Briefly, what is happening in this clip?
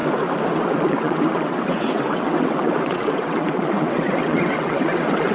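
Small, fast river rushing over a shallow, stony bed: a steady rush of water.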